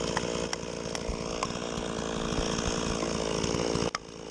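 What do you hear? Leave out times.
Two-stroke chainsaw cutting into a tree trunk.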